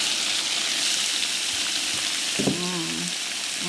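Thin-sliced beef sizzling on the grill plate of a hot pot: a steady, even hiss. A short voice sound comes in about two and a half seconds in, and again briefly near the end.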